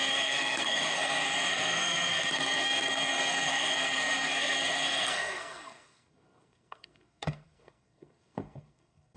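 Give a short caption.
Electric hand mixer whipping heavy cream with melted chocolate in a glass bowl.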